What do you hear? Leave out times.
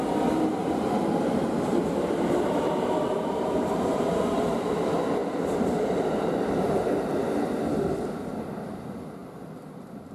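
521-series electric multiple unit, two coupled sets, running past: wheel-on-rail noise that builds to a loud pass.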